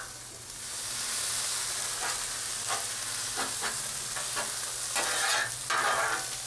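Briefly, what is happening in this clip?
Stir-fried noodles, vegetables and Spam sizzling on a Blackstone steel griddle while a metal spatula scrapes and taps across the cooktop as the food is tossed.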